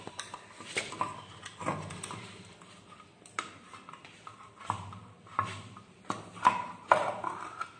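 Screwdriver prying at the lid of a small metal paint tin: irregular metal clicks, scrapes and clinks, with two sharper clinks near the end.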